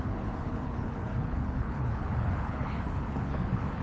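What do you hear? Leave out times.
Steady rumble of distant road traffic.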